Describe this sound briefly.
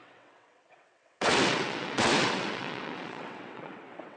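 Dual Exhaust consumer canister-shell firework cake (6-inch shells) going off.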